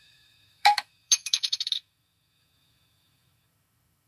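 A sharp metallic clink about a second in, followed by a fast rattle of small clinks that stops about two seconds in. A faint high ringing tone fades out before the first clink.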